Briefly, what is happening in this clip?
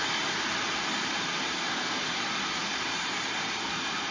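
Food processor with an S blade running continuously, blending frozen kiwi slices with coconut cream into a purée. A loud, steady whir that eases slightly in loudness as it goes.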